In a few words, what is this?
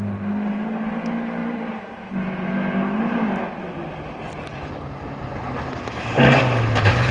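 rally car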